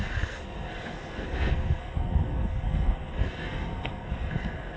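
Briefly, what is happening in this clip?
Wind buffeting the microphone, a low rumble that swells and fades in gusts, over a faint steady hum, with a few sharp clicks now and then.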